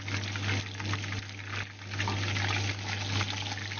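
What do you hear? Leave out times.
Whole fish shallow-frying in hot oil in a pan: steady sizzling with dense crackling, the fish frying crisp.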